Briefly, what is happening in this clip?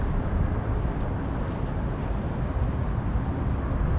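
Steady low outdoor rumble of wind on the microphone and distant city traffic.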